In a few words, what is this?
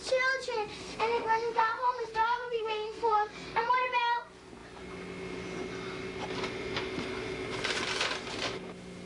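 child singing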